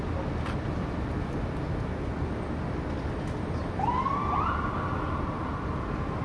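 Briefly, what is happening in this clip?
Steady low rumble of city traffic.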